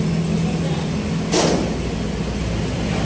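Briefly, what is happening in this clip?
A steady low mechanical hum.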